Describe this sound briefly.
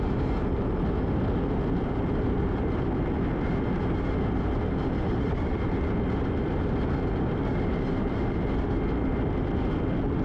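Kawasaki Ultra 310 jet ski's supercharged four-cylinder engine and jet pump running steadily at full throttle, holding top speed of about 108 km/h. A steady rushing noise runs under a constant engine tone.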